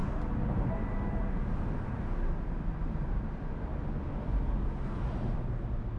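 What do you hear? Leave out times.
BMW M340i's 3.0-litre turbocharged inline-six heard from inside the cabin, pulling through the gears: the engine note rises in pitch, drops back at each upshift and climbs again, with quieter cruising stretches between the pulls.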